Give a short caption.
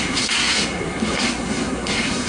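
Shovel scraping and scooping dirt out of a wheelbarrow: a run of short scrapes with sharp metallic clinks of the blade.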